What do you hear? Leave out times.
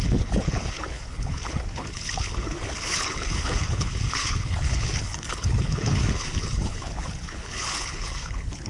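Wind buffeting the microphone with a heavy low rumble, over water splashing and lapping as a kayak is paddled through light chop.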